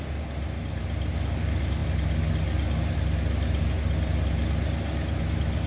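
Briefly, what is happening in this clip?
1970 Oldsmobile 442's big-block 455 V8 with its rebuilt original carburetor idling steadily, a smooth, dialed-in idle.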